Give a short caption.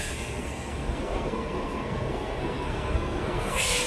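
City street traffic: a steady low rumble of heavy vehicle engines.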